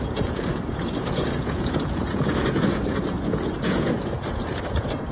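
Horse-drawn carriage on the move: a steady rattle and crunch of wheels and fittings over the ground.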